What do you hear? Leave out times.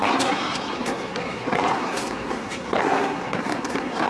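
Tennis rally on a hard court.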